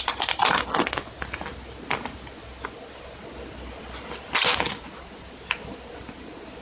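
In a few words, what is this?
plastic wrapper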